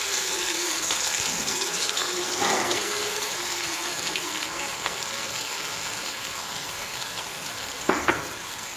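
Chicken pieces deep-frying in hot oil in a kadai: a steady sizzling hiss that slowly fades, with a short louder crackle about two and a half seconds in and again near the end.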